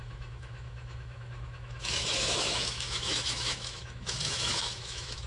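Crinkling and rustling of packaging as a new handbag is handled. It starts about one and a half seconds in with a loud stretch of about a second, then comes in two shorter bursts, near three and a half and near four and a half seconds in, over a faint low hum.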